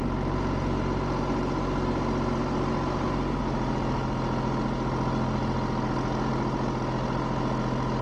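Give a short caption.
IHC 423 tractor's diesel engine running steadily while the tractor drives.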